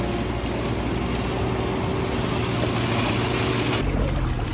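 An engine running steadily with a low hum, over a constant broad hiss. The sound changes abruptly about four seconds in.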